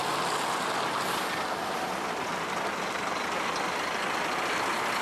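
Scania G410 truck's diesel engine running at low speed as the truck and trailer take a turn, mixed with steady wind noise on the microphone.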